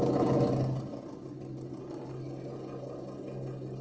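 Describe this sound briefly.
Drum solo for belly dance.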